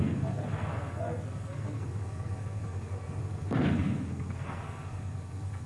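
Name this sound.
artillery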